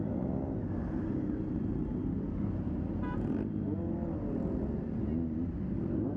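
Several motorcycle engines running at a low idle and crawl, with the voices and shouts of a dense crowd over them. A brief high beep sounds about three seconds in.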